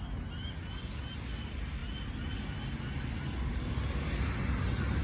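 A bird calling a fast, even series of short, high chirps, about four a second, that stops about three and a half seconds in, over a steady low rumble of distant traffic.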